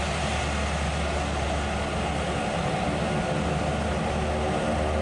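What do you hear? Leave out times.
Aircraft engines running steadily: the twin jet engines of a taxiing Airbus A320-family airliner mixed with the four-engine turboprop drone of a C-130 Hercules.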